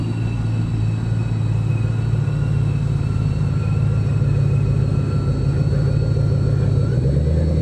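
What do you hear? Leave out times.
A line of Ford Mustangs driving slowly past at low revs, their engines running steadily.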